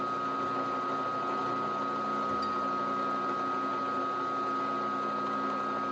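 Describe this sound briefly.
Milling machine spindle running steadily with a constant high whine over a lower hum while a countersink chamfers holes in a steel bar. Three short sharp clicks come at widely spaced moments.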